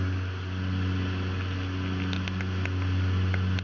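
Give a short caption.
Steady drone of a de Havilland Canada Twin Otter seaplane's turboprop engines and propellers in cruise, heard from inside the cabin, with a strong low hum.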